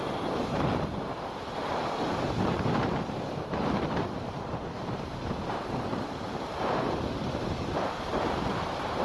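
Wind rushing over a helmet-mounted camera microphone on a motorcycle riding at about 28 mph, swelling and easing in gusts.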